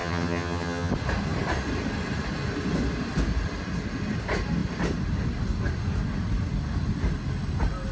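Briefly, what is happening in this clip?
A conventional Chinese 'green-skin' passenger train's carriages rolling, heard through an open carriage window.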